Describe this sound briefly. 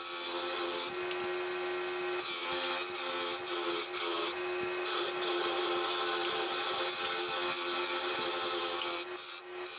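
WEN bench grinder running with a steady hum, its wire wheel scrubbing against steel held to it to brush off rust, a loud hiss that comes and goes as the metal is pressed on and eased off. The steel is the back of an old Disston back saw.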